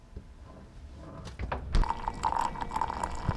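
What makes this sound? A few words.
pouring liquid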